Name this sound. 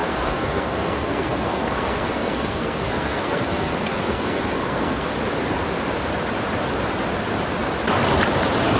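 stream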